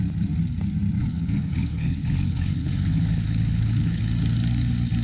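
Engine of a Thai longtail racing boat running steadily under way, its pitch slowly climbing as the boat picks up speed, with water rushing from the wake.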